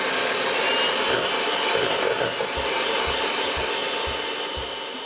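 Electric hand mixer running steadily, its twin beaters whipping cold cream into chantilly in a stainless steel bowl. It gets slightly quieter near the end.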